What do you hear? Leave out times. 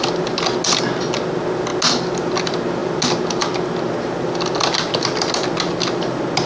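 Typing on a computer keyboard: irregular bursts of keystrokes.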